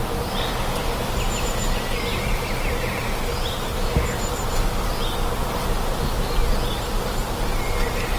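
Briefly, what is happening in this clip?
Outdoor ambience: small birds chirping and calling now and then over a steady low hum. A few low thumps come through.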